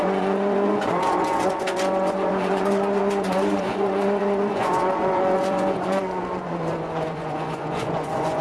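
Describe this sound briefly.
Rally car's engine heard from inside the cabin, driven hard along a special stage: its pitch repeatedly climbs under acceleration and drops on lifts and gear changes, with road and tyre noise over it.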